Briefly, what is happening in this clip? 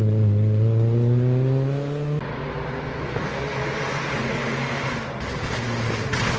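Rally cars at full stage pace, their engines revving hard and falling in pitch over and over as they shift gears. A Renault Clio rally car passes first.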